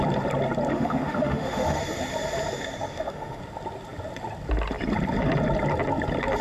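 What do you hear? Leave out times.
Scuba diver breathing through a regulator, recorded underwater.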